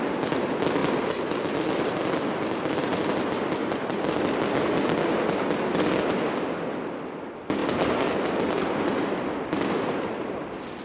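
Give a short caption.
An aerial fireworks display going off in dense, rapid volleys of bangs and crackles, like machine-gun fire.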